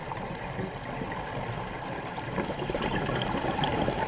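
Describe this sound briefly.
Scuba diver breathing through a regulator underwater.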